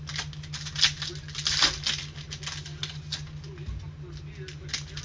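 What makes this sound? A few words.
card pack wrapper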